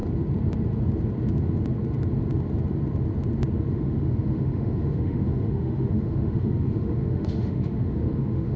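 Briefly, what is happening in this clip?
Steady airliner cabin noise in flight, heard from a window seat: the jet engines and the airflow over the fuselage make an even low rumble, with a faint tick or two.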